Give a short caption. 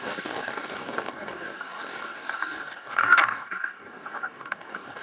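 Wind rushing over a camera mounted on a flying hang glider, swelling and easing in waves, with scattered clicks and rattles from the mount and a faint steady high tone underneath.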